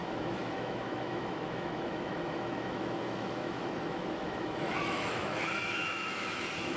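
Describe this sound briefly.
Fanuc CRX-20iA/L collaborative robot arm moving.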